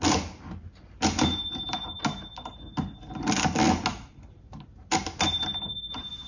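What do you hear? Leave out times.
Pilot P-3 pinwheel mechanical calculator being cranked through simple additions, its crank and pinwheels clattering in short bursts.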